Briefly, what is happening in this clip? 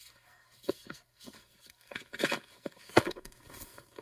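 Handling noise close to the phone's microphone: scattered knocks, clicks and rustling as the phone lies face down while the basket and its wrapping are worked on.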